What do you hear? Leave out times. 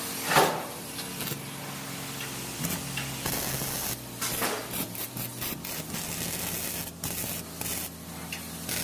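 MIG welding arc crackling and hissing in a run of short welds.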